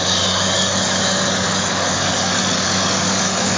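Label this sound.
bulldozer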